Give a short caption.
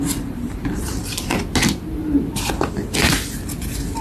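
A deck of oracle cards being handled: soft, scattered card flicks and slaps as cards are slid from a fanned deck and gathered together.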